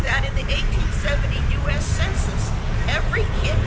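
Open-air ambience of a gathered crowd: a steady low rumble with many short, high, sweeping chirps scattered through it, and faint voices.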